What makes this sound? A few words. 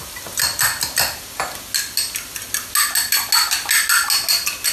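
utensil on cookware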